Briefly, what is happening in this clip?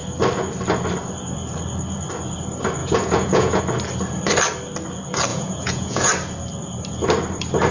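A steel spoon stirring and scraping in a kadhai, mixing biscuit crumbs into warm milk and ghee. Irregular scrapes and knocks run throughout, over a steady high-pitched tone.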